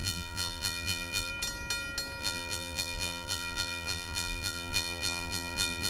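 Railroad crossing warning bell ringing rapidly, about four strikes a second, each strike's tone ringing on between strikes. The ringing stops abruptly near the end.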